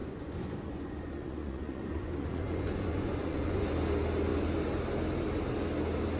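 Parking-lot tram running and rolling along, heard from aboard: a steady low engine drone that grows a little louder about two and a half seconds in.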